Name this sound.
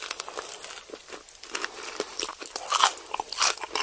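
chewing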